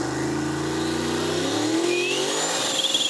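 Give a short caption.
Turbocharged Cadillac CTS-V V8 revving hard through a burnout.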